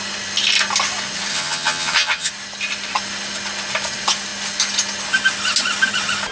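Irregular small metal clinks and knocks as metal jaw-extension plates and their bolts are set against a bandsaw's vice jaws and fastened, with a steady low hum underneath.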